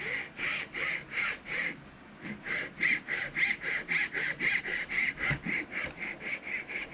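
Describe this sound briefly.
A cabinet maker's file rasping back and forth across a knife handle held in a vise, cutting its grip grooves.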